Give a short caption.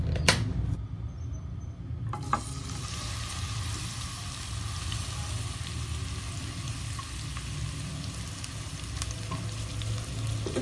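Sliced onions sizzling as they fry in hot oil in a metal pan.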